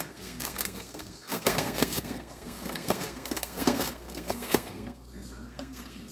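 Popcorn kernels popping inside a Jiffy Pop pan's expanded aluminium-foil dome: irregular sharp pops, several a second, growing sparser near the end as the batch finishes.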